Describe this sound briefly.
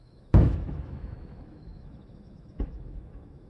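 Aerial firework shells bursting.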